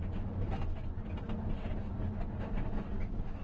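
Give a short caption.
Hino RK8 260 bus running at speed, heard from inside the front of the cabin as a steady engine and road rumble.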